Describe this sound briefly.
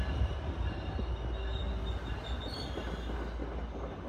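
MBTA commuter train passing close at a station: the deep rumble of its MPI HSP46 diesel locomotive grows loud as it goes by.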